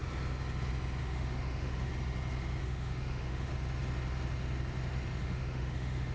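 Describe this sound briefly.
Mobile crane's diesel engine running steadily while hoisting a heavy steel pipe truss.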